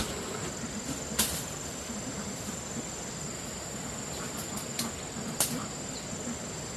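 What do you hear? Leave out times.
Insects droning steadily at a high pitch.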